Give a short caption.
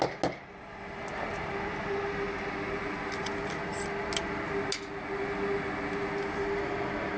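Steady ventilation hum of an indoor shooting range with light clicks of 9 mm cartridges being pressed into a SIG P210 pistol magazine.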